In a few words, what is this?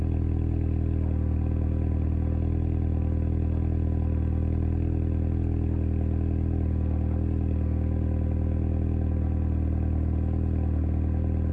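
car exhaust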